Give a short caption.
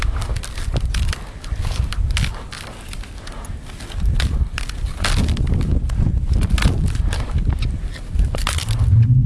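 Footsteps on a frozen pond's ice, with frequent sharp cracks and crackles under the boots.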